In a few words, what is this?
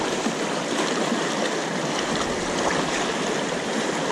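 waves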